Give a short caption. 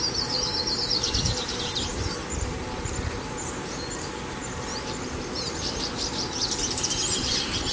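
Hooded siskin singing: long runs of fast, twittering, trilled notes in several bouts.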